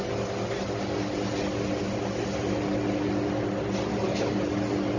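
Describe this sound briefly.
Forklift running with a steady, even hum while it carries a loaded pallet.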